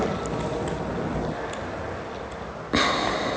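Cold-mounting powder poured from a plastic bottle into a small glass beaker of setting liquid, faint, with a few light ticks early on. A single sharp knock about two and a half seconds in.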